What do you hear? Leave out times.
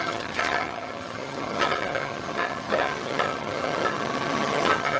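Hydraulic demolition crusher on a Komatsu PC490 long-front excavator working reinforced concrete rubble: irregular cracks and knocks of concrete breaking and steel rebar grinding, over the steady hum of the excavator's engine and hydraulics.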